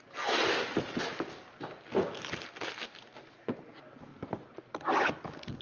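A shrink-wrapped cardboard card box being picked up and handled on a table: a long scraping rustle about half a second in, scattered light taps and rubbing, and another brief rustle near the end.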